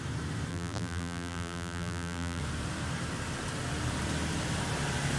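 Lifted 2017 Toyota Tacoma on 35x12.5R17 tires crawling through sand, its engine running steadily and growing louder as the truck draws near and passes close by.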